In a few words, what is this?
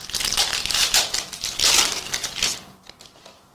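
foil wrapper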